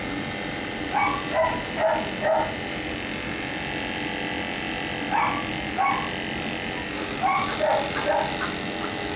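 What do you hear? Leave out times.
Corded electric animal clippers running steadily while shaving a small dog's belly fur.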